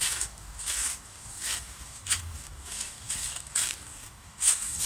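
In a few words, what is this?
footsteps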